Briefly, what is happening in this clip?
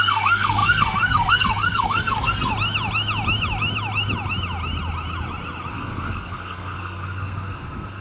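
Fire engine siren on a fast yelp.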